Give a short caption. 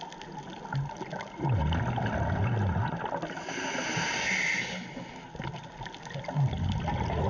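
Scuba diver breathing through a regulator underwater: a short hissing inhale.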